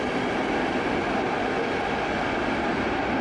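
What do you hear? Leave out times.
Passenger train of blue-and-white coaches rolling along the platform and pulling away into a tunnel. The wheels give a steady rolling rumble.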